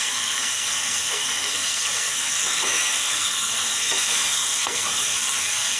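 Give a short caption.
Chicken pieces frying in a pan, with a steady sizzle throughout. A metal spoon stirs them.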